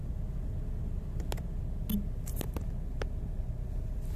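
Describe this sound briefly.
A few soft, sharp clicks, about seven spread irregularly, over a steady low hum inside a parked car's cabin.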